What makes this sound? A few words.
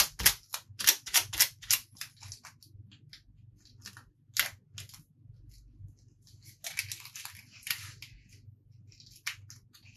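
tapping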